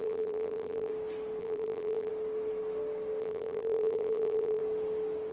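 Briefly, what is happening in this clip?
A steady, sustained single-pitched meditation tone, one clear unwavering note that holds without fading.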